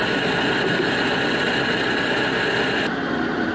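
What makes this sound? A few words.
hammer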